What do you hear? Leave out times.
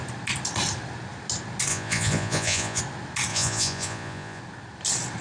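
Computer keyboard typing.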